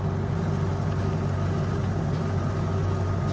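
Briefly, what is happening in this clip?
Farm tractor engine running steadily at a constant speed while the tractor drives along.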